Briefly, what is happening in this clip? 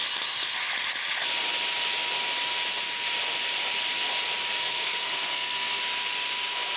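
Bosch GHG 650 LCE heat gun blowing hot air: a loud, steady fan hiss with a thin whine.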